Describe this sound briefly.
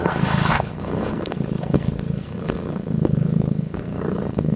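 Long-haired seal-point cat purring close to the microphone.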